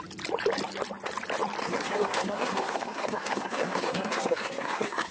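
Muddy water splashing and sloshing in a plastic tub as a hand scrubs a plastic toy lobster under the surface, starting just after the beginning and easing off near the end.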